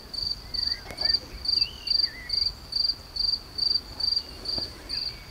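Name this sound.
cricket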